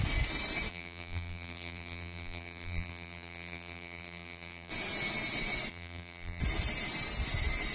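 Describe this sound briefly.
Two clicks.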